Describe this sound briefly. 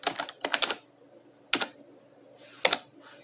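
Typing on a computer keyboard: irregular clusters of keystrokes with short pauses between them, as sign-in details are entered.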